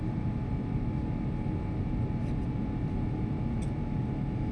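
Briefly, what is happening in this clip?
Steady cabin noise of an Airbus A350-900 climbing after take-off, heard beside the wing: its Rolls-Royce Trent XWB turbofans and the airflow make a deep, even rumble with a steady whine above it.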